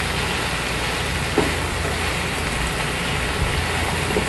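Chicken strips frying in a pan, a steady sizzle as they finish cooking, with one light knock about one and a half seconds in.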